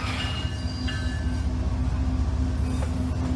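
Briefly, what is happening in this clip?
Railroad crossing bell dinging as a CSX freight train approaches.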